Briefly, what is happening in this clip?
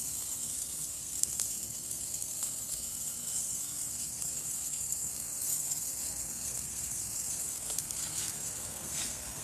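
Fish sizzling over hot charcoal in a kettle grill: a steady hiss with a few short crackles and pops.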